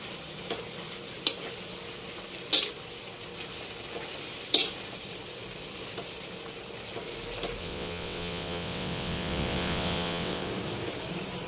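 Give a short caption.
Spatula stirring and scraping laing (taro leaves in coconut milk with pork) around a metal wok, with a soft sizzle underneath and sharp clicks of the spatula against the pan now and then.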